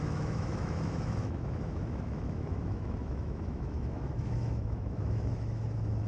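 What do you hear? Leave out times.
Sprint car's V8 engine heard on board at high throttle, its note climbing slowly down each straight.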